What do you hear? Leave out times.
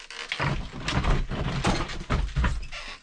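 A removed window frame knocking and scraping against the wooden window opening as it is worked in and out: a busy run of knocks, rattles and heavier thuds.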